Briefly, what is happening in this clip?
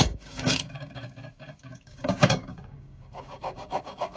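Hand work on a steel shovel blade.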